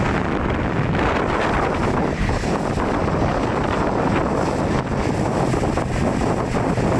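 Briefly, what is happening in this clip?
Freshly overhauled outboard motor driving an inflatable rescue boat under way, with heavy wind buffeting on the microphone and water rushing along the hull.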